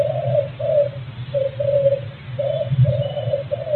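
A pigeon cooing: phrases of two or three low hooting notes repeated over and over, with a steady low hum underneath.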